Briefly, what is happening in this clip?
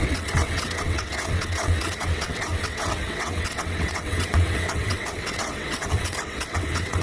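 Electric hand mixer running steadily, its beaters whisking batter and clattering rapidly against the sides of a bowl.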